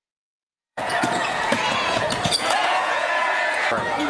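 Silence for about the first second, then the sound of a basketball game in a gym: a basketball dribbling on the hardwood floor amid the voices of players and spectators.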